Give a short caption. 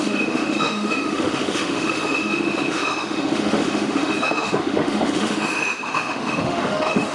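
Beer bottling machine running: continuous rattling and clinking of glass bottles moving through the filler, with hissing and a thin steady high whine.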